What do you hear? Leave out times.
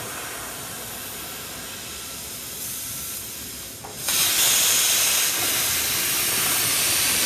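CNC plasma torch cutting metal: a steady, loud hiss of the arc and cutting air.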